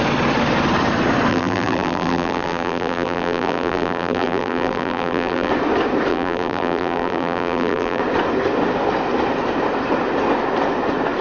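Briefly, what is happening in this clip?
Class 47 diesel locomotive passing under power with a train of coaches.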